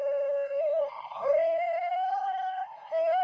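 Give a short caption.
Male white-cheeked gibbon calling: a series of rising whooping notes, the first long and slowly climbing, each later one shorter, higher and sweeping up more steeply, and the whole run growing louder.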